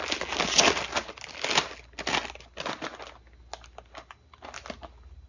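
Doritos chip bag being pulled open and crinkled: a dense burst of crackling for about the first two seconds, then scattered lighter crinkles as the bag is handled, dying away near the end.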